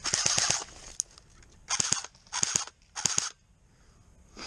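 Battery-powered airsoft rifle firing short bursts of rapid shots: four loud bursts over about three seconds, then a fainter one near the end.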